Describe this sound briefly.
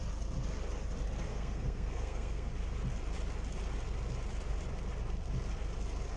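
Heavy rain beating on a car's windscreen and roof, heard from inside the cabin over a steady low rumble of the engine and tyres on a wet road.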